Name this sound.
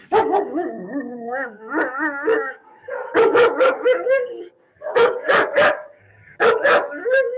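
dog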